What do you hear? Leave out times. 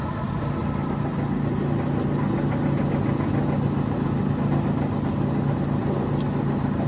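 Tractor engine running steadily, driving a PTO wood chipper.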